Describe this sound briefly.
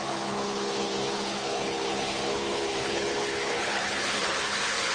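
Mini modified pulling tractor engines running at full throttle under load as they drag the sled. The first engine climbs in pitch off the line and holds a high, steady howl.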